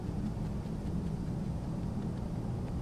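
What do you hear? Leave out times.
Steady low background hum, even and unbroken.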